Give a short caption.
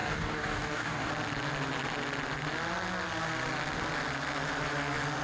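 Hexacopter's six electric motors and propellers heard from a camera mounted on the craft in flight: a steady multi-tone drone whose pitch wavers up and down as the motors change speed.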